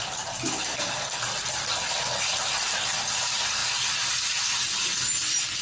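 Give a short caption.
Dry African Tall fodder maize seed pouring from a sack in a steady stream into a plastic bucket of water to soak.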